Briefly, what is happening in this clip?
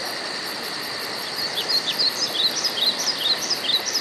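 Steady high insect trilling.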